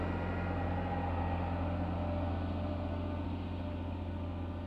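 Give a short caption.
Two tractors' six-cylinder diesel engines working under ploughing load with a steady low drone.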